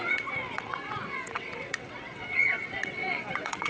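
Young players shouting and calling out on a football pitch, the loudest call about two and a half seconds in, with scattered sharp knocks and a quick run of them near the end.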